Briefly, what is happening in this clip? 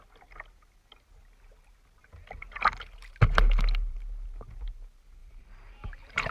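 Water splashing and sloshing against the bow of a plastic kayak under paddle strokes, in irregular bursts.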